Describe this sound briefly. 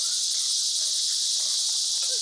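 Steady, high-pitched chorus of insects on an early summer evening. Faint short scuffling and vocal sounds from Doberman puppies tussling over a tug toy come and go beneath it.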